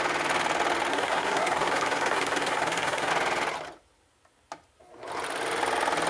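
Serger (overlock sewing machine) running at a steady speed, stitching and trimming the raw edge of the fabric. It stops about three and a half seconds in, with a single light click during the pause, then starts again about a second and a half later and runs on.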